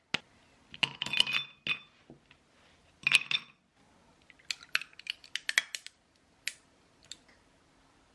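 Sharp metal and glass clinks: a wire whisk tapping against a stainless steel mixing bowl, then ice cubes clinking into a glass tumbler, with a run of small clinks that thins out near the end.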